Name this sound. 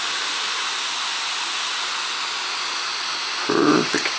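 hiss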